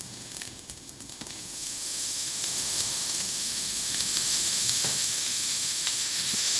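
Bacon frying in its own rendered fat in a small pan, with scattered crackles. About one and a half seconds in, a much louder steady sizzle starts as sliced sausage is tipped into the hot fat.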